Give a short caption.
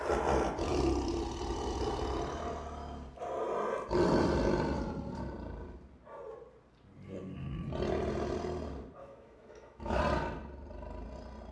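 Sumatran tiger growling and roaring in a string of about five long, deep, rasping growls with short breaks between them.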